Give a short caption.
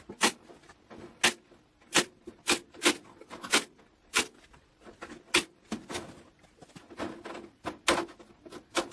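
Manual hand staple gun firing staples one after another, driving them through chicken wire into the wooden frame.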